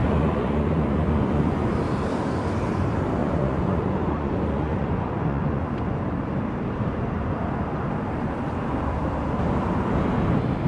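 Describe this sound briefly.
Steady urban road traffic, cars and trucks passing close by, mixed with electric trains running across the railway bridge overhead.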